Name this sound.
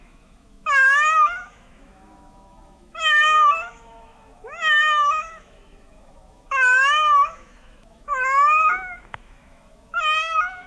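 cat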